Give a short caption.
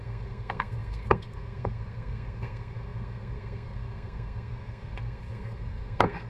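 Small objects handled on a wooden workbench during a fishing-reel service: a few sharp light clicks and knocks.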